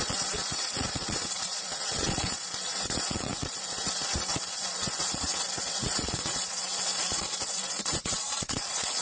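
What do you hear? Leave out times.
MIG welding arc from an Esab C200i welder, crackling steadily as it lays a bead on stainless steel.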